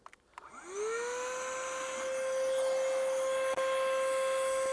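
Electric air pump switched on in deflate mode, pulling the air out of an inflatable boat: a couple of clicks, then the motor whine rises as it spins up about a second in and settles into a steady hum.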